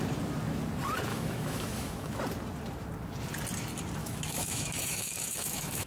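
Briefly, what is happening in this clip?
Heavy tipi-tent fabric rustling and swishing as it is unfolded and dragged out over gravel.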